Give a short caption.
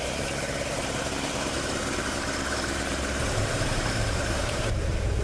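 Toyota AE86's 5-valve (20-valve) 4A-G four-cylinder on twin side-draft carburetors idling steadily, with a noisy induction sound at the engine bay.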